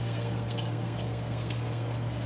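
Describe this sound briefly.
A steady low mechanical hum runs throughout.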